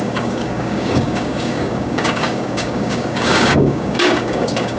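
A gallon plastic milk jug being put down: a short rustle and scrape, then a single knock about four seconds in, over a steady low room hum and faint clicks.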